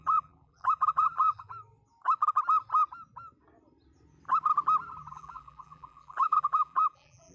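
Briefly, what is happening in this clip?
Local zebra dove (perkutut) cooing in its rough 'pecah' (cracked) voice: short phrases of quick, rolling staccato coo notes. A few scattered phrases come first.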